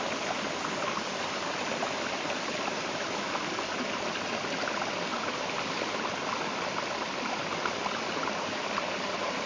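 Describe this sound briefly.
Mountain river flowing steadily: a constant, even rush of water.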